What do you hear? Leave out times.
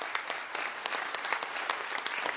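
Audience applauding steadily: many hands clapping at once in a large room.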